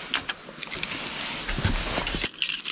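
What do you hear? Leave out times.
Handling noises.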